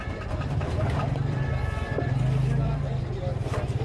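Metal spatula scraping and clinking against a large iron wok as a heap of pasta is stirred, with a few sharp clicks of metal on metal. Underneath runs a steady low rumble.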